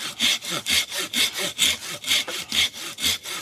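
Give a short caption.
Silky folding pruning saw cutting a notch into a dead hardwood stump.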